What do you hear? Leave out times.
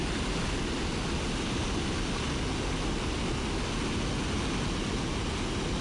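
Water pouring over a low dam spillway close by: a loud, steady rushing noise that does not change.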